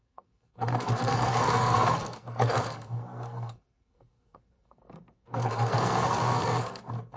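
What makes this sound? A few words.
sewing machine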